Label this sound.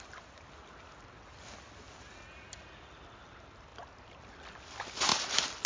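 fish splashing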